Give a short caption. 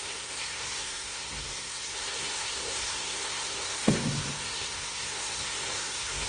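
Browned sliced onions and ginger-garlic paste sizzling as they fry in oil in a nonstick pot, stirred with a spatula.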